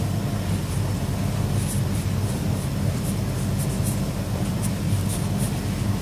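Cut marker's chisel tip scratching across paper in short, irregular strokes as calligraphy letters are written, over a steady low hum.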